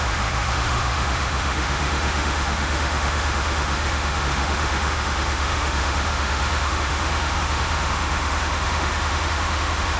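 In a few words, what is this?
snowmobile engine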